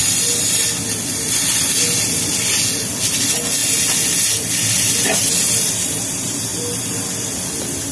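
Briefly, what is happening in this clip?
Gas hissing out of a puncture in an aluminium box-type refrigerator evaporator under a pressure test, sizzling and crackling through soap foam spread over the hole: the sign of a leak from a pierced evaporator. The hiss is faint and steady, with irregular crackles as the bubbles form and burst.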